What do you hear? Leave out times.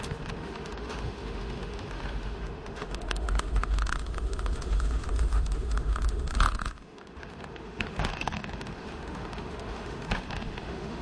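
Wind buffeting the microphone of a handlebar-mounted camera on a moving bicycle, over the hiss of tyres on a concrete path, with scattered clicks and rattles.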